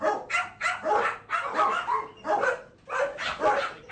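Dogs in animal-shelter kennels barking over and over, several barks a second, with no pause.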